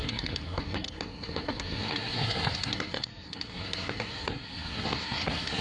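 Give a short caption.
Aerial fireworks shells going off one after another in a continuous display: a dense run of sharp bangs and crackling over a low rumble.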